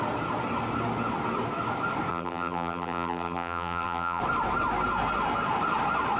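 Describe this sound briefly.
Emergency vehicle siren on the streets below, sweeping rapidly up and down in pitch.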